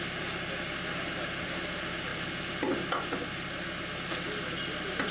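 Engine idling steadily with a low drone. A few short knocks and scrapes sound about two and a half seconds in and again near the end as the lifting slings are handled.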